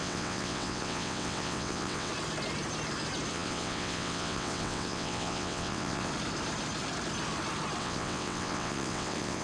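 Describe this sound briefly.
Browning .50 calibre heavy machine gun firing one long continuous burst.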